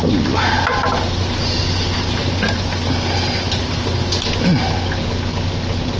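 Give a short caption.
Hands fitting a new greased rubber crankshaft oil seal onto the bottom of a Kawasaki FH721V engine.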